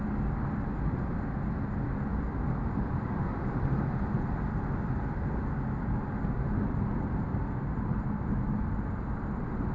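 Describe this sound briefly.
Steady engine drone and tyre-on-road noise inside a car cruising on a highway, picked up by a dashcam microphone.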